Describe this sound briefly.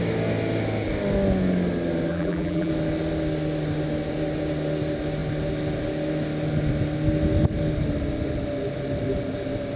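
Outboard motor pushing a small aluminium skiff, running steadily.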